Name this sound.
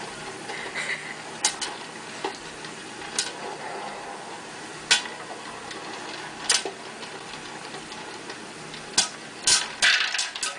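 popcorn popper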